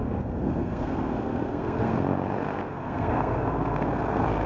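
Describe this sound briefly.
Piston aircraft engines at taxi power: a B-25 Mitchell's twin Wright Cyclone radial engines and propellers droning as it rolls toward the microphone.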